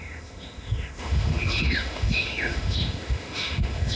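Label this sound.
cow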